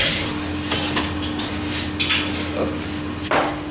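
A sieve shaker's running noise fades out over the first half second, leaving a low steady hum. Then a few light metallic clinks and one sharp metal clank about three and a half seconds in, as the stainless steel laboratory sieves are handled.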